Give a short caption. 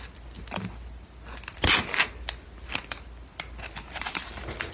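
Foil Pokémon trading-card booster pack crinkling and being torn open in irregular bursts.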